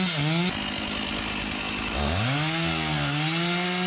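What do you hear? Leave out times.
Two-stroke Stihl chainsaw fitted with a water-feed hose for cutting concrete: after a few light clicks of handling.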